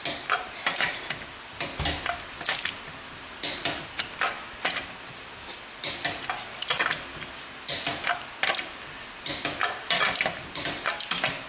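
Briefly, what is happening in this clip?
Metal hand tools being handled and put away, clinking and clattering in irregular clusters of sharp clicks and clanks.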